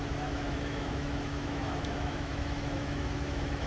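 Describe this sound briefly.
Workshop machinery running.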